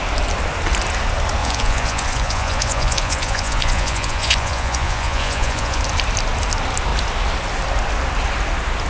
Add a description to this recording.
Walking into the underground river Senne, called Zenne in dutch. The Senne river is underground during 11,5 kilometers, crossing all Brussels city. There's 3 tunnels, from Anderlecht to Vilvoorde. Here it's the last tunnel, in the Vilvoorde city. It's very dirty everywhere, will I survive ?